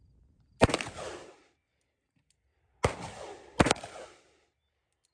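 Three shots from a 3-inch stainless .357 Magnum revolver firing magnum loads. One comes about half a second in, then two more close together about two seconds later, each trailing off in a brief echo.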